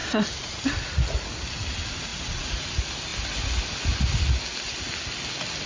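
Chopped beef and cheese sauce sizzling lightly on a steel flat-top griddle that has just been switched off, a steady soft hiss with a few low bumps.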